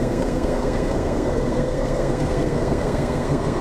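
Metre-gauge diesel locomotive No. 6681 of the Nilgiri Mountain Railway running close by: a loud, steady heavy engine drone with a thin steady whine above it.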